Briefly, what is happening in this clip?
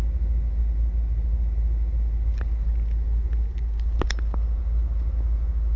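Street ambience: a steady, loud low rumble of traffic.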